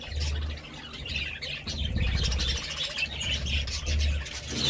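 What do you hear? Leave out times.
A flock of budgerigars chattering.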